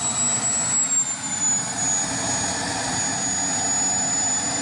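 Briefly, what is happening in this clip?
King Tech 310 model jet turbine running steadily: a continuous rushing roar under a high whine whose pitch drifts slightly up and down.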